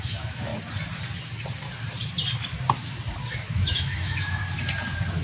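Near-quiet rural ambience: a faint low hum with a few short, faint bird chirps and a single click about three seconds in.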